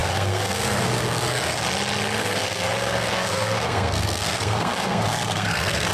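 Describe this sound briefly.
Demolition derby car engines revving hard and rising and falling in pitch as the cars push against each other, wheels spinning in the dirt.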